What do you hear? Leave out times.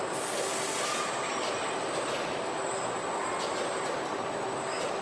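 Dense mechanical noise of a robotic car-body assembly line.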